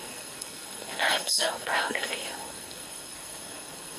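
A voice whispering a few words, about a second in, against quiet room tone.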